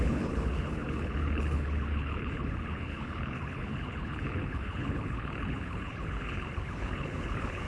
Shenglian Rd, Baoshan Qu, Shanghai Shi, China - Frogs in industrial area
Frogs in a small stream are singing, discontinuously. Busy traffic in the back. Distant heavy construction work with alarm sounds
Des grenouilles dans un ruisseau chantent, sans interruption. Bruit de trafic derrirère l’enregistreur. Bruit de chantier lointain, et son d’alarme
25 May 2017, 19:05